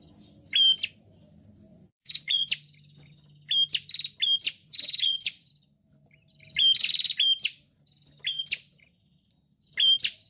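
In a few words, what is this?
tailorbird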